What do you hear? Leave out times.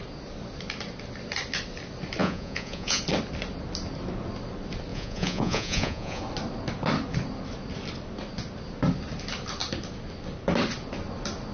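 Plastic Plarail toy track pieces being handled and snapped together, giving irregular sharp clicks and light clatter, a few much louder than the rest.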